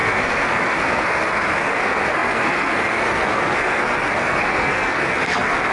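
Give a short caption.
Shortwave receiver static from a Hermes SDR tuned across the 20-metre amateur band.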